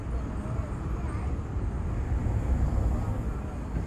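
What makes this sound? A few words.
street ambience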